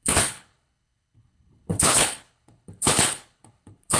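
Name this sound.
brad nailer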